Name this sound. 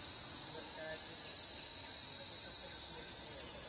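insects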